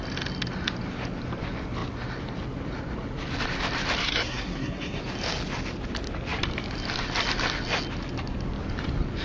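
Fishing reel being cranked in several short bursts of clicking and rattling, reeling in a hooked king salmon on a bent light rod, over a steady background rush.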